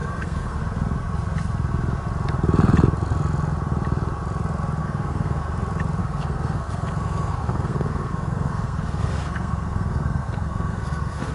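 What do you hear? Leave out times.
Domestic cat purring steadily close up.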